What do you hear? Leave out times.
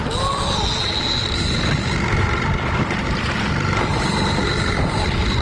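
Loud wind buffeting the microphone on a small boat in rough sea, over an outboard motor running with a thin high whine that comes and goes.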